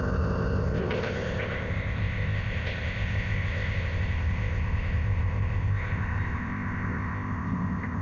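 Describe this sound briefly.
Farm tractor engine idling steadily.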